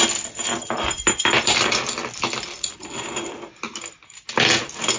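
Costume jewelry clinking and rattling as pieces are handled and rummaged through, beads and metal chains knocking together. Busy clatter at first, quieter for a moment, then a short louder jangle near the end.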